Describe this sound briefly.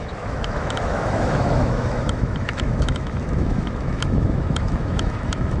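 Road bicycle riding on asphalt: steady wind rushing over the handlebar-mounted action camera's microphone, with tyre noise and scattered small ticks.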